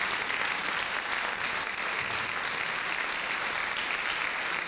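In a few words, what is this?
crowd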